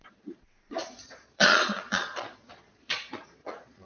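A few short bursts of faint background noise, the loudest about one and a half seconds in, coming through an open microphone on a video call; the lecturer suspects one of the microphones is still on. The bursts are short and noisy, like coughs.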